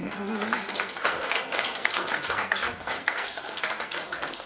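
Audience applauding, starting suddenly and going on steadily, with a voice heard briefly near the start.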